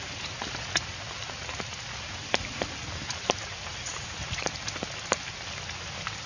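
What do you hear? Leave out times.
Steady rain falling on leafy undergrowth, with scattered sharp taps of single drops.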